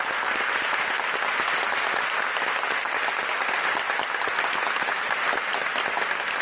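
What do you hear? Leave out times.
Concert-hall audience applauding steadily: the clatter of many hands clapping.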